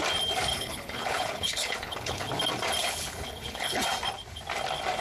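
Belgian Malinois puppies scuffling over tug toys in a wire pen: a constant clatter of paws and claws on plastic slat flooring and rattling wire mesh, with a few brief puppy yelps.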